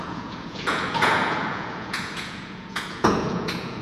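Table tennis rally: the celluloid ball clicking off the rackets and bouncing on the Stiga table, about seven sharp knocks with a short echo off the hall walls. The loudest knock comes about three and a quarter seconds in.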